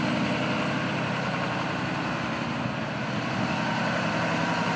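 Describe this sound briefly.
John Deere 290G LC excavator's diesel engine running steadily as the boom, arm and bucket move and the upper structure swings.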